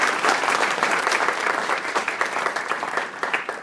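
Audience applauding, many hands clapping at once; it dies away near the end.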